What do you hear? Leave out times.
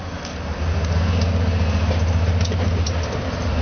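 Rock crawler buggy engine running steadily under load as the buggy climbs a vertical rock ledge.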